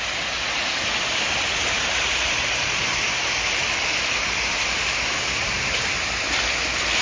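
Small forest creek running over rocks: a steady rush of water.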